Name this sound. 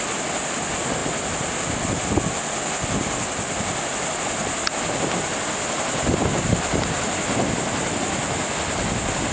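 wind and surf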